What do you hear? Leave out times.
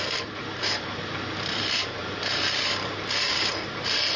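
Wood lathe running with a steady hum while hand-held turning tools scrape a spinning yellow pine wheel blank in many short passes.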